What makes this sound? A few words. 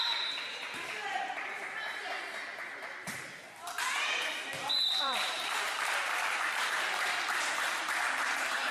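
whistle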